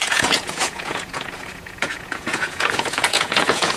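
Clear plastic zip bag and paper sheet crinkling and rustling as they are handled, in short irregular crackles that grow busier in the second half.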